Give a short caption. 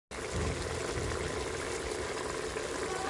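Mutton pieces sizzling and bubbling in their own juices in a metal cooking pot.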